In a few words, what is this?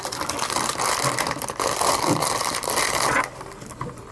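plastic packaging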